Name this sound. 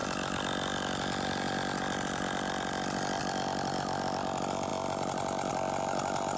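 chainsaw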